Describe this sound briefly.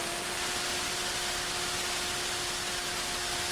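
Onboard audio from a Bixler 2 RC plane in flight: steady wind rush over the camera microphone with the whine of its electric motor and propeller.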